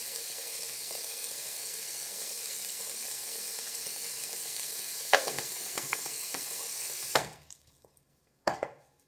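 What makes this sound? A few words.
water tap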